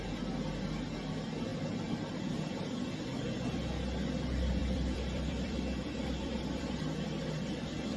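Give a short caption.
Steady hum of a running motor.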